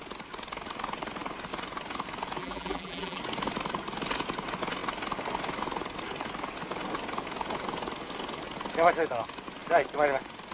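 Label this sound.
aircraft engine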